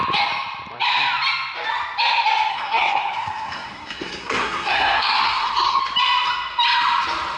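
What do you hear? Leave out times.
A small dog giving high-pitched yelps and whines again and again, wild with excitement at going out for a walk on its leash.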